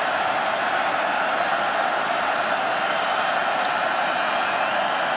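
Steady noise of a large stadium crowd at a college football game, holding at one level.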